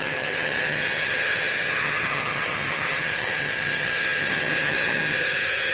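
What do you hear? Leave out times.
Pressure washer running steadily, its motor humming under the hiss of the high-pressure water jet hitting the motorcycle's wheel, frame and fuel tank.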